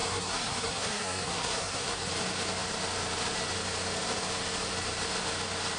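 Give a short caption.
Sealine SC29 motor cruiser's inboard engine running steadily at planing speed, a little over 20 knots: a constant engine drone under the steady rush of water and wind.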